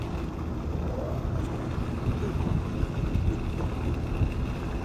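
Steady low rumble with a faint, steady high whine running through it.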